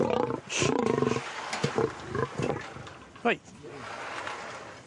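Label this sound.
lion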